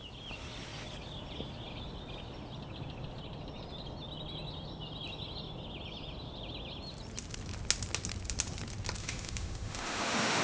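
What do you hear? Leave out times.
A layered nature soundscape: a low rumble with high chirping over it.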